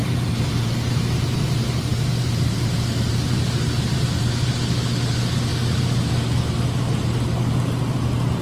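N scale model train running on its layout track: a steady low hum with a faint whir above it that swells slightly midway.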